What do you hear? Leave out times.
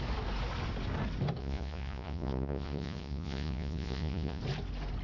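Boat engine running steadily under way, with water rushing past the hull.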